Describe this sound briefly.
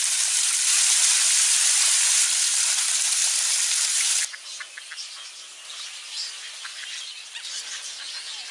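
Steady hiss of splashing, running water that steps up in level a few times.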